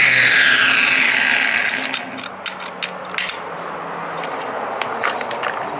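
Black & Decker 14-inch corded string trimmer's electric motor winding down after the trigger is let go, its whine falling steadily in pitch and fading over about two seconds. Then a string of sharp plastic clicks as the trigger is worked against the microswitch.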